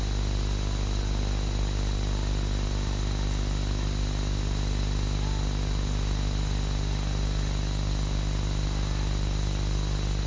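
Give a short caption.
Steady electrical hum with a faint high whine over hiss, unchanging throughout: the noise floor of a silent film transfer, with no sound from the scene itself.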